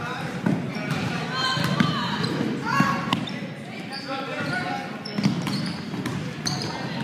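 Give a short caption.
Live basketball play: a ball bouncing on a hardwood court and sneakers squeaking as players run, with players and onlookers shouting.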